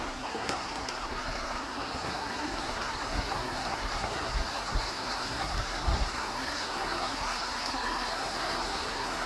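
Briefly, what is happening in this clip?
Small rocky stream running steadily, water tumbling over boulders into a pool with an even rush, with a few soft low thumps.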